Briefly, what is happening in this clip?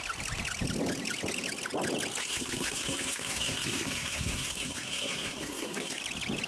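Strong wind buffeting the microphone in irregular gusty rumbles, over a fast, even ticking.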